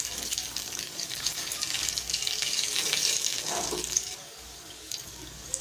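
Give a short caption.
Breaded potato cheese balls frying in shallow oil in a nonstick pan.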